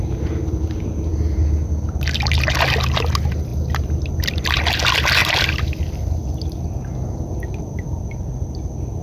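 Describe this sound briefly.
Water splashing and sloshing as a hand rinses a sand-covered fossil megalodon tooth in shallow water.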